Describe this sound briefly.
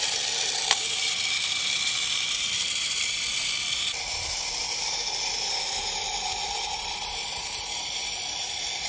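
Small solar-powered toy motor and plastic gearbox whirring steadily as they spin the toy boat's propeller.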